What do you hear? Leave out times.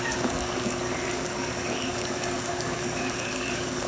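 Chicken tinola broth boiling in a pot: a steady bubbling.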